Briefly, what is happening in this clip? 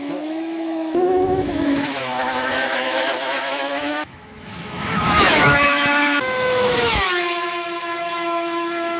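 Suter MMX 500 two-stroke V4 racing motorcycle passing at full speed in several short flyby clips spliced together. In each pass its high engine note drops in pitch as it goes by.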